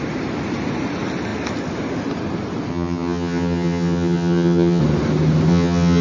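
Road traffic: a steady rush of cars passing on a city road. From about halfway in, one vehicle's engine drone grows louder and rises slightly in pitch, loudest near the end as it passes close.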